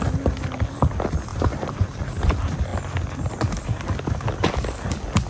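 Horses walking on a soft, muddy dirt trail: irregular, soft hoof thuds with small clicks from twigs and leaves underfoot.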